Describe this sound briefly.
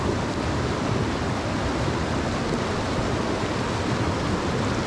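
Fast-flowing creek rushing over rocks in a small rapid: a steady, even rush of whitewater.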